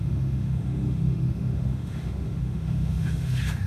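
An engine idling: a steady low rumble.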